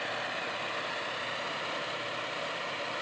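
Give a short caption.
620-horsepower John Deere 9620RX four-track tractor running under load, pulling a 55-foot John Deere 2210 field cultivator through the soil.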